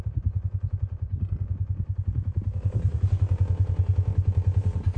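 Side-by-side utility vehicle's engine running with a steady, rapidly pulsing low note, growing louder a little past halfway.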